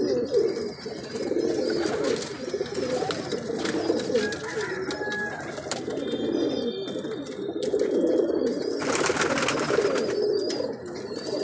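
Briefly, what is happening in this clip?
A flock of domestic pigeons cooing, many overlapping calls making a continuous low sound, with a few short high chirps above it.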